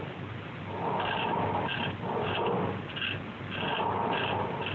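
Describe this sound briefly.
Straight razor, a Marshall Wells Zenith Prince, scraping through lathered stubble: many faint, short strokes in quick runs.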